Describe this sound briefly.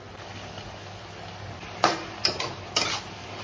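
Chicken being stirred in a kadhai with a spatula: two spells of quick scraping, clattering strokes against the pan, with a steady sizzle of frying underneath.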